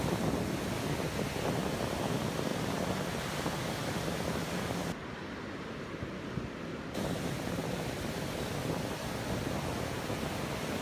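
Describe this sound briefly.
Ocean surf breaking and washing up a sandy beach: a steady rush of water, with wind buffeting the microphone.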